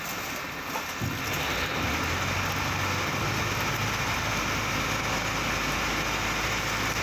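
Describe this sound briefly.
Pump boat (motorised banca) engine running with a steady low hum.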